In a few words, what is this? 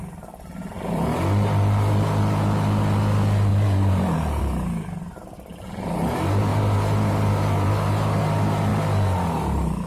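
generator engine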